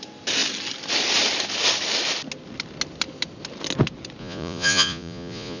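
Clear plastic bag crinkling for about two seconds, then a run of small sharp clicks and one firmer knock as the shell of a hard-boiled egg is tapped and cracked.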